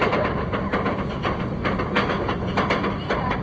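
Roller coaster train clattering on its track, with a steady low hum under many sharp, irregular clicks.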